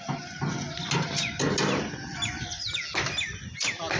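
Sharp knocks and clanks of site work, several in quick succession about a second in and two more near the end, over a low steady engine running; a few short high squeaks between them.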